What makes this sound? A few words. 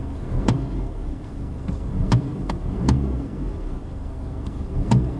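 car engine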